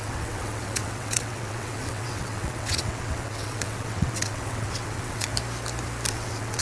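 Pages of a 6-by-6-inch patterned paper pad flipped one after another, giving irregular light paper flicks about one or two a second over a steady low hum.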